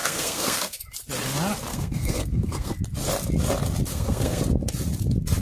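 Fingers raking and scraping wet sapphire wash gravel across a sorting table: a continuous gritty rattle and scrape of small stones being spread out.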